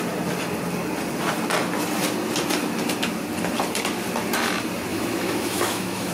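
Irregular light crackling and rustling of dried flower petals and a wicker basket as kittens paw and push through them, several small crackles a second.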